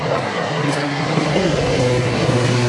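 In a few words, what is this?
car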